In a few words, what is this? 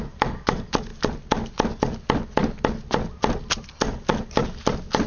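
knife chopping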